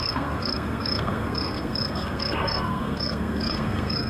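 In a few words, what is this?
insect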